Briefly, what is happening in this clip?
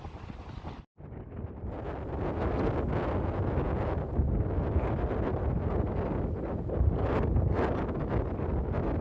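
Cyclone-driven surf churning and breaking against a rock seawall, with strong wind buffeting the microphone.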